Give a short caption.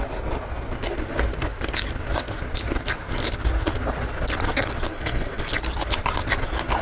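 Close-miked chewing and crunching of a mouthful of food, with many short, sharp wet mouth clicks at an irregular pace.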